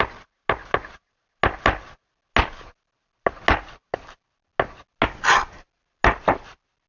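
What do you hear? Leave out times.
Chef's knife chopping scallions on a wooden cutting board. It starts with a quick run of knocks.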